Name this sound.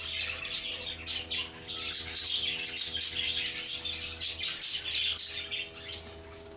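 finches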